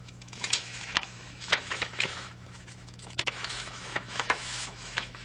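Sheets of paper being shuffled and leafed through: a string of short, faint rustles over a faint, steady low hum.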